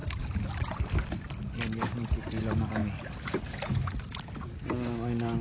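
Wind rumbling on the microphone with scattered knocks and clicks, and a voice holding one long drawn-out call in the last second.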